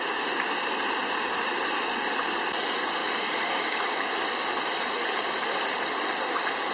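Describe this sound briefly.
Fountain jets falling and splashing into a pool: a steady, even rush of water.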